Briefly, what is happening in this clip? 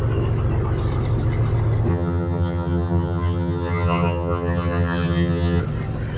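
Diesel freight locomotive hauling container wagons past: a steady low engine drone over the rumble of the wagons on the track.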